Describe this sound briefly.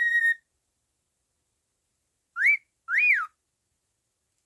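Cockatiel whistling a short repeated phrase.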